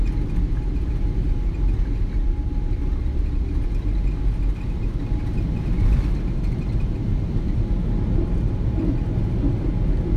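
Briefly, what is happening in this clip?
Boeing 787 Dreamliner takeoff heard from inside the cabin.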